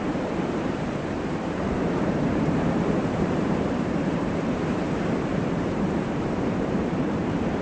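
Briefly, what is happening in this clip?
Mediterranean surf breaking and washing onto a sandy beach.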